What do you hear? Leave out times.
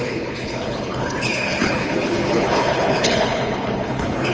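Echoing badminton-hall sound: sneakers squeaking briefly on the court floor several times, with a few sharp racket-on-shuttlecock hits and voices in the background.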